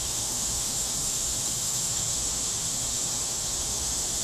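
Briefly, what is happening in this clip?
Steady high-pitched outdoor hiss with a faint low rumble beneath, and no distinct events.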